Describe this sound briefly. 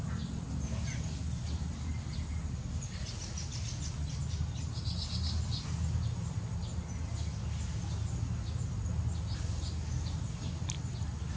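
Baya weavers chirping.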